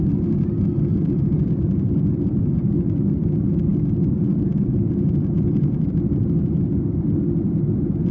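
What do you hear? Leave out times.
Jet airliner cabin noise during the climb after takeoff: engines and rushing air make a loud, steady low rumble that holds even throughout.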